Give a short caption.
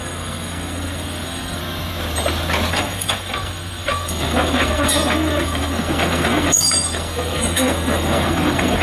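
Caterpillar 321D tracked excavator travelling over concrete: its diesel engine runs steadily under the clatter and clicking of the steel track links.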